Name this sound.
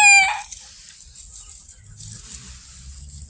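rooster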